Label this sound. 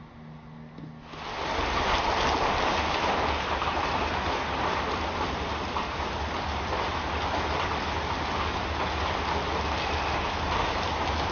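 diesel locomotive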